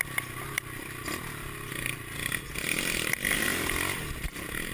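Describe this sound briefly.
Four-stroke single-cylinder pit bike engine revving up and down over and over as it is ridden along a bumpy dirt trail, with frequent sharp rattles and knocks from the bike jolting over the ground.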